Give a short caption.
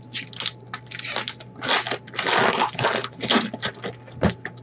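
Football trading-card pack wrappers being torn open and crinkled by hand, in irregular crackly bursts with short pauses between them.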